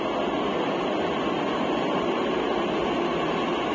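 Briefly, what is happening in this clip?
Pune Metro train running, a steady rushing noise.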